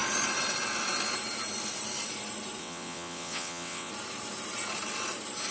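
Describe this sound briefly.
A 20-inch Jet bandsaw with a 1¼-inch Resaw King blade cutting the curved outline of a dogwood spatula blank, over the steady hum of the running saw. The cutting comes and goes in several passes.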